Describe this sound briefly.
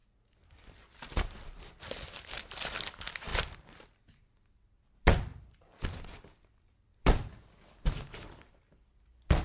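Cardboard being struck repeatedly: dull thunks in separate bursts with short pauses between them. Some bursts are a single sharp hit, others a longer run of quick hits.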